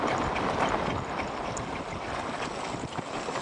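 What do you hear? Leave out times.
Royal Enfield motorcycles riding along a dirt road, recorded from a moving bike. There is a steady rush of wind noise on the microphone over the engines.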